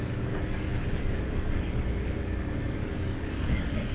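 Heuliez GX137 city bus's rear-mounted diesel engine idling steadily at a stop, a low even rumble. A higher hiss joins in near the end.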